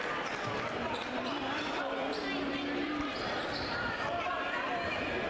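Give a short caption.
A basketball being dribbled on a hardwood gym floor during live play, under a steady babble of crowd and player voices in a large gym.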